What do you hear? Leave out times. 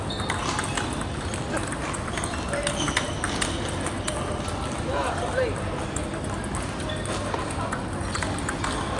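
Table tennis balls clicking off paddles and tables in quick, irregular taps, from several tables at once, over background voices.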